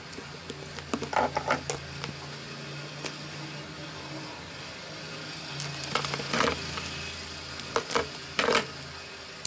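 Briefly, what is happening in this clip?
Irregular clicks, taps and rattles of hand tools and wires being handled on a workbench while wires are soldered onto an amplifier board.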